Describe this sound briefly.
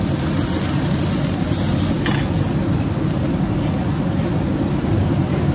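Panch phoron and dried red chillies sizzling in hot mustard oil in a steel pan.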